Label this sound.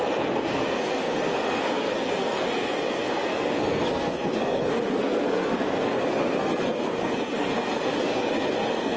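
freight train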